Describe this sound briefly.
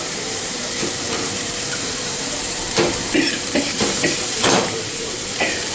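Minced meat and oil sizzling steadily in an aluminium pan over a gas flame.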